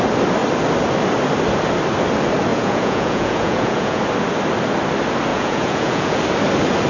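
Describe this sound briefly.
Ocean surf breaking offshore and washing up over the wet sand, a steady rush of water.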